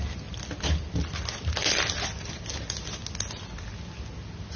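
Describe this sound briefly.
Translucent blue glitter slime being squeezed and kneaded by hand: irregular sticky crackles and small pops.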